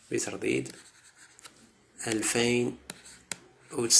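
A man's voice speaking in two short bursts, with a few faint sharp clicks in the pauses from a stylus tapping on a tablet screen as he writes.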